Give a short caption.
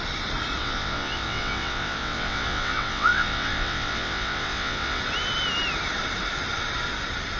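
Steady wash of surf and wind on a beach.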